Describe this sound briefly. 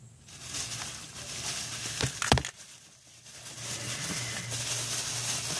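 Plastic bag crinkling and rustling as it is handled over a diesel fuel filter housing to catch fuel while the housing is unscrewed by hand.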